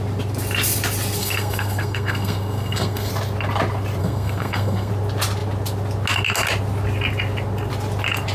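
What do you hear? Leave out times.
A steady low hum with scattered light clicks and clinks.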